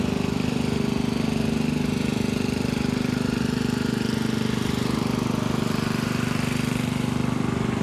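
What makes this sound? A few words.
engine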